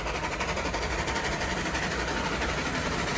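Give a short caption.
Steam locomotive 3526 hauling a heritage passenger train along the line.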